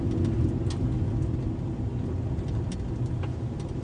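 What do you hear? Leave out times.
Car engine running and tyre noise heard from inside the cabin while driving slowly, a steady low hum.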